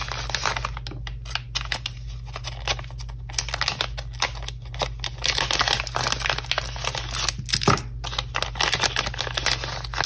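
Plastic zip pouch crinkling and rustling as rolls of washi tape are pulled out of it, with light clicks and taps and one louder knock about seven and a half seconds in.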